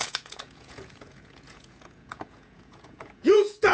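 A thin plastic bag crinkling and rustling as it is handled, sharpest in the first half-second, with a few faint rustles after. Near the end a voice calls out loudly.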